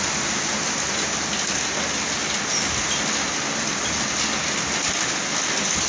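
Torrential rain pouring down steadily in a heavy downpour, with one brief louder surge near the end.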